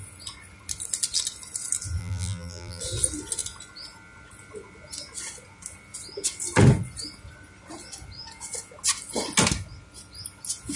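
Metal link watch bracelet being handled: small clicks and rustling, with two sharper clicks about six and a half and nine seconds in, the first the loudest.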